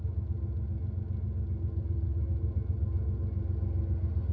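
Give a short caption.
Diesel locomotive engine running out of view: a steady low rumble with a droning engine hum that slowly grows louder.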